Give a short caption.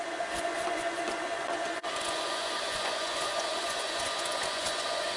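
Vegetable peeler scraping the skin off raw potatoes in rapid strokes, over a steady mechanical hum.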